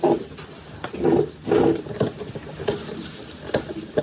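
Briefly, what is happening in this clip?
Old copper wire windings being pulled and snipped off a small electric motor armature held in a metal vise: scattered clicks, snips and scrapes.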